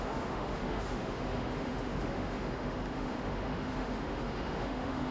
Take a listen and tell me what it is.
Soundscapes > Urban
Busy Railway Station - London
Busy railway station main area. Recorded in a national rail station in London. Featuring voices, ambient engines, slight wind, beeps from TFL card readers, people walking by.
London, field-recording, station, people, city, train, ambience, busy